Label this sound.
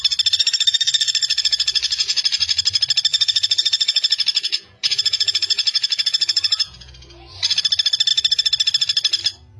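woodpecker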